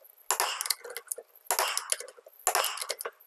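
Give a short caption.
Torque wrench clicking and ratcheting on the wheel-spacer bolts as they are tightened in stages toward 89 foot-pounds.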